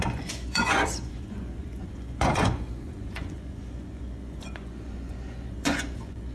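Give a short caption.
Fork and spoon clinking and scraping against a baking pan and bowls as spaghetti squash strands and shrimp Alfredo are dished up, in scattered separate clinks and knocks.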